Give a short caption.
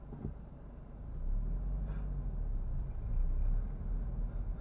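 Car cabin noise picked up by a dashcam.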